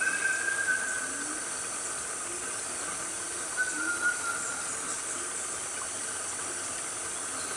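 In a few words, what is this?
insects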